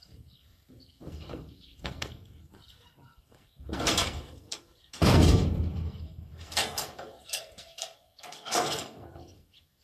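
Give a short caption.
Metal oil drums being shifted in a pickup's steel bed.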